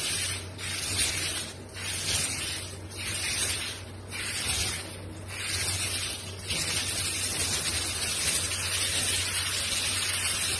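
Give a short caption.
Handheld shower head spraying water onto a golden retriever's wet coat.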